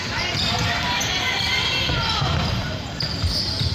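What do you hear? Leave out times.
Basketball game sounds in a large gym: a basketball bouncing on the court again and again, among the voices of spectators and players.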